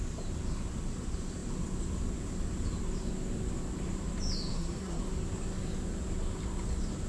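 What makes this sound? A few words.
insects and birds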